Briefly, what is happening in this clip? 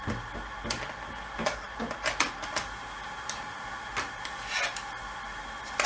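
Irregular light clicks and taps of plastic quadcopter frame parts, motor housings and wire connectors being handled as the motors are slotted back into the arms and plugged into the main board.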